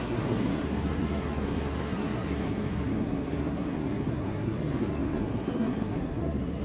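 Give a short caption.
A passenger ferry's engine running steadily, a low hum under the rush of water and wind as the boat travels.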